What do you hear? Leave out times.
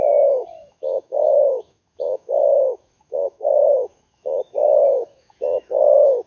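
Spotted dove cooing: a loud, steady run of low coos repeated in quick succession without a pause.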